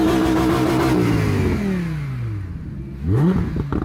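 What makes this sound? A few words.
car engine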